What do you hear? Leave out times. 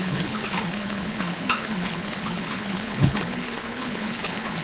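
Dense, steady crackling hiss, like frying, with scattered clicks.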